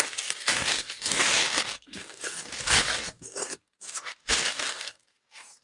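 Crumpled kraft packing paper rustling and crinkling as it is pulled out of a cardboard box, in dense bursts for about four seconds, then in shorter handfuls.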